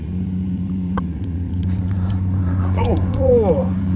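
Steady low hum of a distant small engine, with a single light click about a second in and faint voices near the end.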